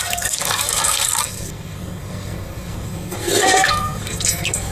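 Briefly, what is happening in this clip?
Water running and splashing in a kitchen sink around a stainless steel kadai.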